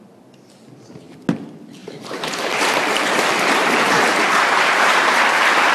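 A single sharp knock about one and a half seconds in, then an audience applauding, building quickly and going on steadily.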